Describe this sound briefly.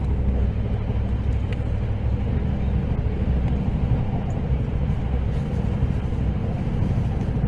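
Steady running noise inside the passenger cabin of a limited express electric train at speed: a low rumble of wheels on rail with a faint steady hum running through it.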